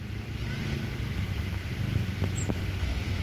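Low rumble of distant motor traffic, growing slightly louder, with two faint ticks about two and a half seconds in.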